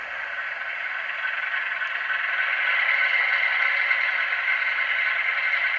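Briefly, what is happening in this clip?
Hornby OO gauge AEC railcar model running on track, its LokSound DCC decoder playing a short-working diesel multiple unit engine sound through a small on-board speaker, a stand-in that is not an exact match for the AEC railcar.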